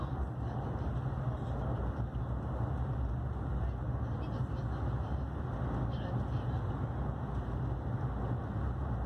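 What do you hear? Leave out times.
Interior running noise of an AREX 1000 series electric train at speed.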